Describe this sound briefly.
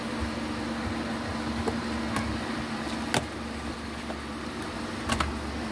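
Scissors slitting packing tape along a cardboard box seam, with a few sharp clicks and taps of the blades and box, over a steady background hum.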